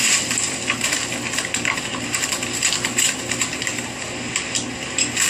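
Hurried footsteps crunching and scuffing over dry dirt and dead leaves, a continuous run of irregular crackling clicks, several a second.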